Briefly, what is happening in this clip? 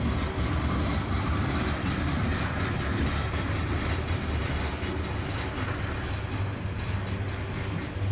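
Loaded coal hopper cars of a freight train rolling past close by, a steady rumble of steel wheels on rail.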